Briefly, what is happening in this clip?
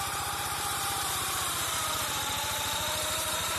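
Two-wheel hand tractor's single-cylinder diesel engine running steadily under load as its front-mounted blade slashes brush.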